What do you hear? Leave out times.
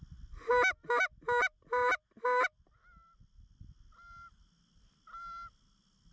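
Canada goose honking.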